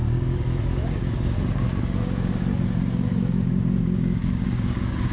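Motorcycle engine running at low revs as the bike rolls slowly, picking up a little about halfway through.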